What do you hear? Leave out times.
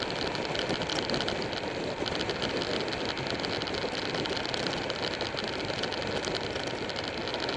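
Buell 1125R's V-twin engine running at road speed under heavy wind noise.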